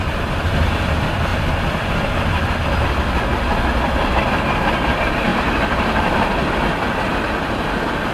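Freight train of tank cars and covered hoppers rolling steadily past, a continuous rumble of wheels on rail, heard from inside a stopped car.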